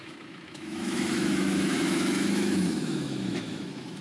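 Land Rover Discovery's turbo-diesel engine revving hard for about two seconds as the stuck truck tries to drive out of deep mud, then easing off.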